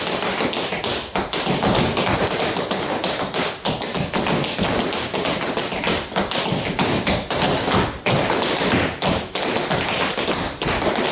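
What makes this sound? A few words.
tap shoes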